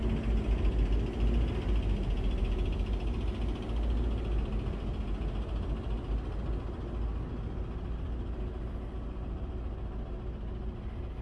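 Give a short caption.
City bus running at a stop with a steady low engine rumble.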